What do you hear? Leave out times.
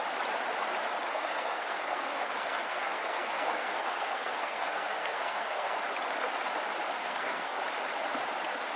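Steady rushing of a fast river, an even hiss of flowing water.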